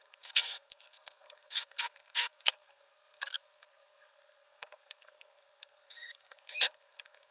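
Cordless drill/driver driving wood screws into a plywood cabinet box in short bursts with brief squeals. There is a pause in the middle, when the drill is set down.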